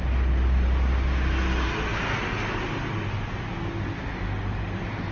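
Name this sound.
traffic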